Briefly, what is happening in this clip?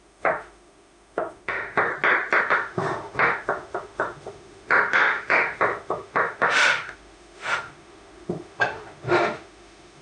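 Kitchen knife cutting a boiled potato on a wooden cutting board.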